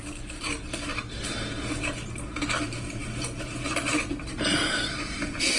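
Hands handling a small foam RC seaplane and its battery cover: irregular rustling and light plastic clattering over a steady low hum.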